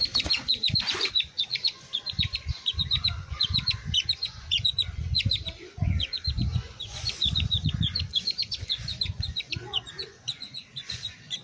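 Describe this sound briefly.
A young chicken chick peeping over and over in short, high calls.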